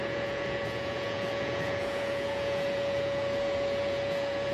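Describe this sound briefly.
Steady roar of a large warship sliding down its slipway at launch, with heavy drag chains scraping along the ground. A single steady high tone is held throughout.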